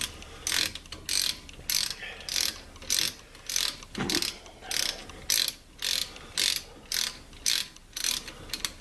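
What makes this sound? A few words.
ratchet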